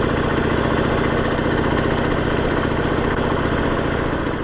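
Harley-Davidson Sportster 1200's air-cooled V-twin engine running steadily, its level dropping away at the very end.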